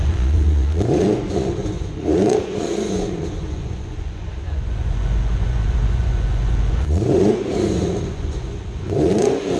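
Holden Commodore SS ute's LS V8 with its catalytic converters replaced by a free-flowing pipe, heard at the exhaust tip. It idles with a deep rumble and is blipped four times, in two pairs, each rev rising and falling back to idle.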